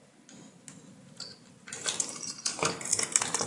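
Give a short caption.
Hard plastic parts of a scooter's instrument cluster being handled and fitted together: irregular clatter, knocks and clicks.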